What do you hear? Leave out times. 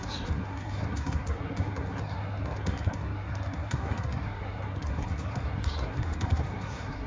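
Typing on a laptop keyboard: a quick, irregular run of key clicks over a steady low hum.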